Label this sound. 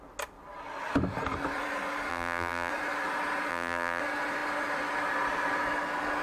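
heat gun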